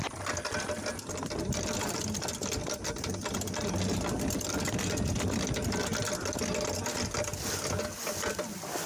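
Mountain bike rear freehub ticking rapidly as the bike is pushed along by hand, mixed with tyres and footsteps crunching on loose stones. The ticking thickens about a second in and eases off near the end.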